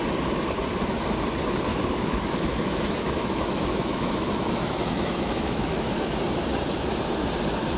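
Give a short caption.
Steady rushing of water over small waterfalls, an even continuous noise with no breaks.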